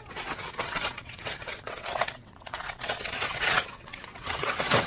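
Plastic packaging crinkling and rustling in irregular bursts as a silicone mold is handled and pulled out of a cardboard box, loudest about three and a half and four and a half seconds in.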